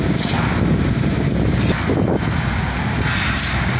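Steady low outdoor rumble with wind buffeting the phone microphone.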